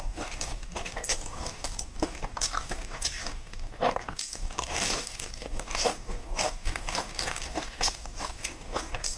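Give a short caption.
Close-up biting and chewing of a crusty, crumb-topped bread bun: the crisp crust crackles in many small crunches.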